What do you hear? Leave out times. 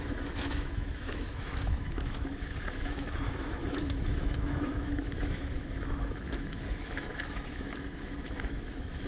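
Giant Talon 27.5 mountain bike ridden along a dirt singletrack: tyres rolling over the ground, with the chain and frame giving frequent sharp rattling clicks over bumps. Steady wind rumble sits on the microphone underneath.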